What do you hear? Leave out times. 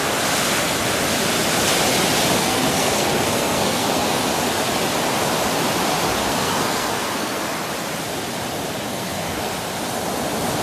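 Pacific Ocean surf breaking and washing up a sand beach.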